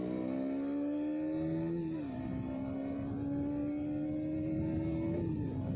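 KTM Duke motorcycle's single-cylinder engine pulling under hard acceleration. Its pitch rises through a gear, drops at an upshift about one and a half seconds in, then climbs again to a second upshift near the end.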